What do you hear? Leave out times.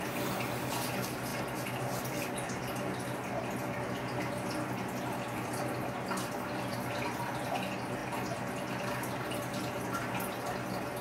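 A faint steady low hum with scattered soft crackling ticks: a hot pyrography pen tip burning into wood.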